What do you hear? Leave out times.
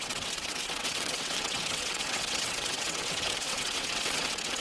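Heavy rain falling, a steady dense hiss of drops.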